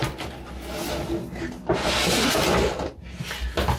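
Cardboard Funko Pop box being opened and its clear plastic inner tray slid out, with light rustling and a louder scraping rustle about halfway through, then a few small clicks.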